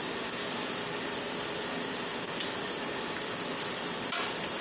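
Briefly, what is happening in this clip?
Kitchen faucet water running steadily into a stainless-steel sink.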